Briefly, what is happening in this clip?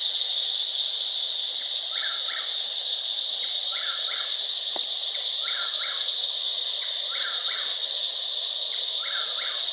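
Steady high-pitched insect chorus.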